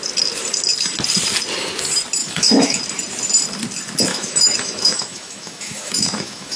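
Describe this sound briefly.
Pug puppy making scattered short vocal sounds.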